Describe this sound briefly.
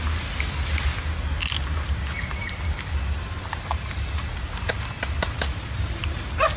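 Young monkey chewing something held to its mouth: faint scattered clicks over a steady low rumble, with a couple of brief high chirps.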